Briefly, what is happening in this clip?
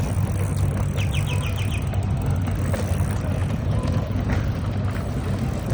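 A hooked trout splashing at the water's surface as it is played toward a landing net.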